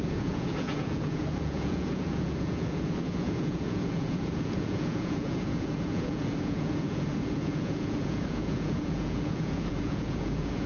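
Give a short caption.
Cabin noise of a Boeing 777-300ER taxiing: the steady hum of its GE90 engines at low taxi thrust mixed with cabin air hiss.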